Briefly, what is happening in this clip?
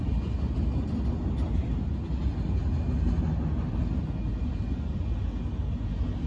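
Autorack freight cars of a Union Pacific train rolling past, a steady rumble of steel wheels on the rails.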